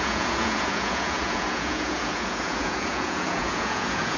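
Lionel O-scale model train running along its track under throttle power, a steady rumble of motor and wheels on the rails.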